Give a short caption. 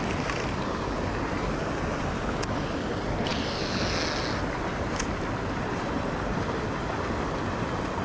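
Steady rushing noise.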